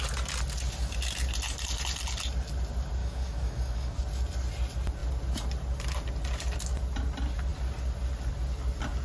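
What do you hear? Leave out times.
Kitchen sounds from a pot of Jjapaghetti instant noodles being cooked on a gas stove: a steady low machine hum throughout.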